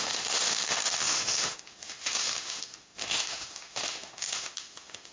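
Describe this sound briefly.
Plastic postal mailer being cut into and torn open by hand, the plastic crinkling and ripping in spells with short pauses.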